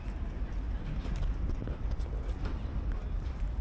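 Footsteps on cobblestone paving: irregular hard knocks, about two a second, over a steady low rumble.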